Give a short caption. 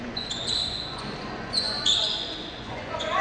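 A handball bouncing on a wooden sports-hall floor among players' shouts and calls, echoing in a large hall.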